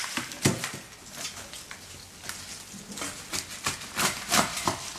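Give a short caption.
Close rustling and crackling of rose stems and leaves being handled, an irregular run of sharp crackles.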